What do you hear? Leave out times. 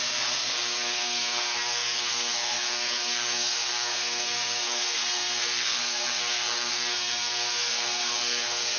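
SIDAC-driven solid-state spark gap Tesla coil, powered from a pole transformer, running continuously and throwing long streamer arcs into the air. It makes a loud, steady, hissy buzz with an even pitched hum running through it.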